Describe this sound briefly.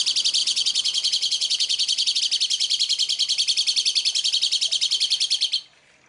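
A songbird's harsh call.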